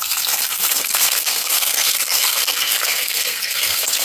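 Distilled water being poured into the compressor's cooling-water container: a continuous splashing, trickling pour.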